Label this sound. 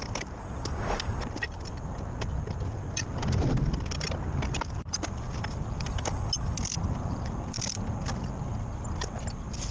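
hand tools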